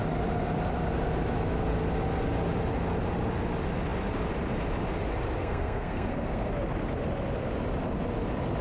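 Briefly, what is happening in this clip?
Go-kart engine running flat out on the track.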